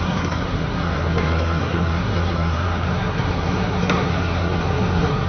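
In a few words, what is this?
construction equipment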